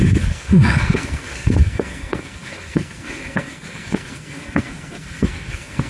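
Footsteps climbing a path of rough stone steps, a steady tread of short knocks at about one and a half steps a second.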